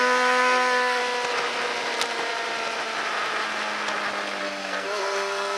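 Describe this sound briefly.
Motorcycle engine at speed on a race track, the revs climbing under acceleration and dropping off into corners several times.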